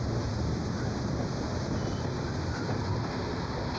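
Passenger train cars running at speed, heard from on board at an open window or door: a steady rumble of wheels on the rails.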